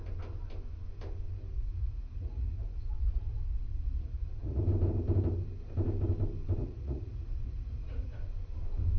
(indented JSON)
{
  "title": "lippstadt, lippischer hof, elevator - lippstadt, lippischer hof, elevator 03",
  "date": "2009-09-29 19:12:00",
  "description": "the fascinating and spooky sound of a hotel elevator driving down\nsoundmap nrw - social ambiences and topographic field recordings2",
  "latitude": "51.68",
  "longitude": "8.34",
  "altitude": "79",
  "timezone": "Europe/Berlin"
}